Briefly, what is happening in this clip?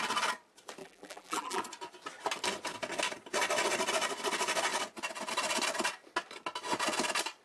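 A 10-inch hand file rasping back and forth in a small rectangular cutout in a soft aluminum panel, taking metal off the edges and corners.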